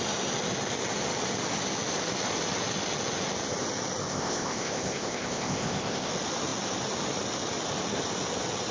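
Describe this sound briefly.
Daerim Lightning 105 brass pressurised kerosene stove burning at full pressure.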